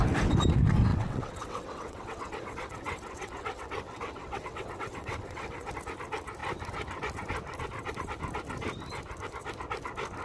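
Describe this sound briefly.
A German Shepherd panting steadily as it runs beside the bicycle.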